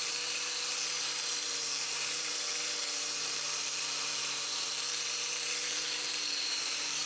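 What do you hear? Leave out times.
A power tool running steadily.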